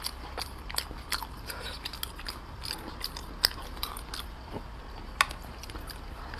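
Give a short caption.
Close-miked eating: biting and chewing a soft dough dumpling soaked in braised-pork sauce, with wet smacking and many small mouth clicks.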